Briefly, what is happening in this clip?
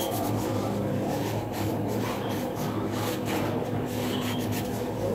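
Pencil scratching on paper in many short, irregular strokes, shading and drawing, over a steady low hum.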